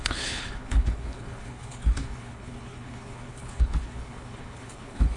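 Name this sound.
computer keyboard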